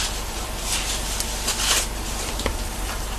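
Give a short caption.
Soft rustling of a paper towel and gloved hands handling a plastic epoxy jug, three brief rustles and a couple of light clicks, over a steady low background hum.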